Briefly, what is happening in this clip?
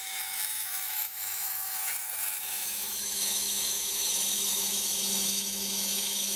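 Laminated plywood drum spinning on its spindle, driven by an electric motor, while a chisel on a tool rest scrapes and cuts it true: a steady motor hum under the hiss of wood being cut.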